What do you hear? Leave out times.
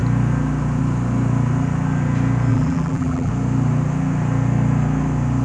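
SST 2200 Turbo vacuum furnace running steadily under vacuum with its heater off during cool-down: an even, low mechanical hum from its vacuum pump and cooling equipment.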